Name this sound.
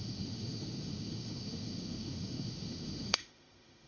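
heat gun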